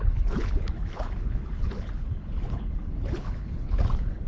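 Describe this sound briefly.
Small waves lapping and splashing irregularly against a granite lakeshore, over a steady low rumble of wind.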